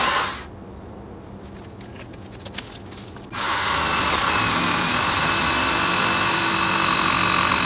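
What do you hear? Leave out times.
A cordless power tool cutting into Banksia rose stems: two short bursts.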